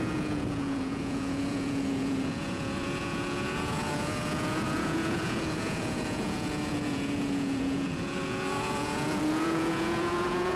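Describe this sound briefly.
2012 BMW S1000RR's inline-four engine at racing speed, heard from a helmet camera with steady wind rush. The engine note keeps dipping and climbing with the throttle.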